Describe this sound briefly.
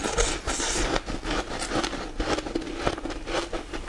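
Someone biting and crunching frozen matcha ice, with a steady stream of crackly crunches.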